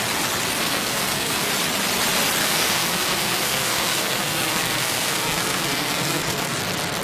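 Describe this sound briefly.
Blue Origin New Shepard rocket's BE-3 engine at liftoff, a loud, dense, steady rushing roar.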